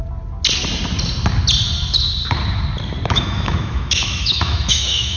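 Basketball dribbled repeatedly on a hardwood gym floor, a string of sharp bounces at an uneven pace, with short high squeaks of sneakers on the floor as the players cut.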